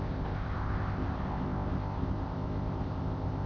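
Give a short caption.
Steady road noise of a car driving at highway speed: low tyre rumble on the pavement with wind rushing over the microphone.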